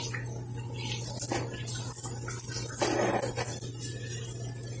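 A metal slotted spoon clinks and scrapes against a frying pan as a samosa is turned and lifted in hot oil, over a soft sizzle of deep-frying, with a noisier patch of scraping and sizzle about three seconds in. A steady low hum runs underneath.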